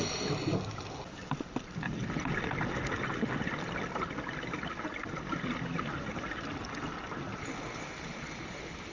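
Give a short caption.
Scuba diver breathing through a regulator underwater.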